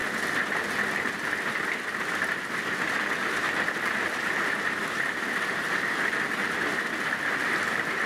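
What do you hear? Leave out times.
Heavy hail pelting down on a paved patio and yard: a loud, steady clatter of countless small impacts that does not let up.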